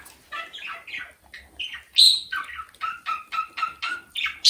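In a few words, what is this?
dog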